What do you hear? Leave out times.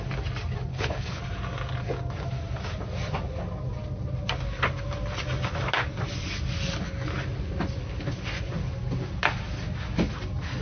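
Paper rustling and soft handling noises as a glossy lyric booklet and printed insert are leafed through and laid flat, with irregular crinkles and taps over a steady low hum.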